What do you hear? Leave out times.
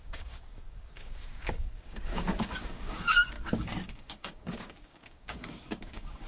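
A heavy portable generator being shoved and shifted about on a plywood shed floor, with footsteps on the boards.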